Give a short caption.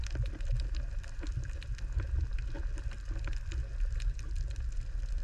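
Underwater sound picked up by a GoPro inside its waterproof housing: a steady, muffled low rumble of water moving around the camera, with a constant fine crackling of small clicks.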